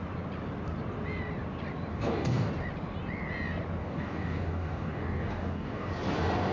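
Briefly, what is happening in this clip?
Birds calling over and over in short, repeated calls above a steady low rumble, the whole fading in from near silence.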